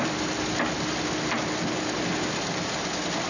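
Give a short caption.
A concrete mixer's engine running steadily while wet concrete pours down its metal chute, a continuous hum over a rushing, gritty noise.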